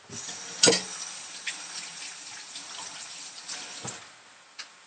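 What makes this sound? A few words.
water tap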